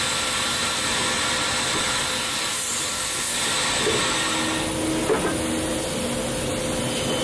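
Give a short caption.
CNC lathe machining a part: a steady hiss of coolant spraying over the tooling, with a steady machine hum beneath.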